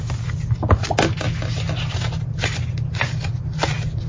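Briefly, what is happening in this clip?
Sticker book pages being turned and handled: soft paper rustles with a few sharp flicks and taps.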